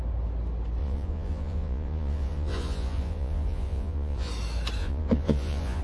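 A car idling with the defroster running, a steady low rumble throughout. Clothing rustles as a seatbelt is pulled across, and about five seconds in two sharp clicks sound as the seatbelt buckle latches.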